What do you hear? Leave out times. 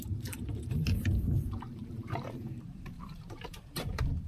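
Scattered clicks and knocks aboard a small fishing boat, over a steady low rumble.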